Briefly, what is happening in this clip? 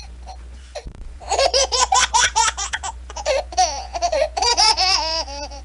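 A baby laughing.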